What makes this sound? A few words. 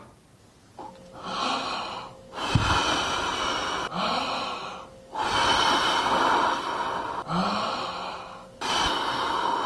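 breathing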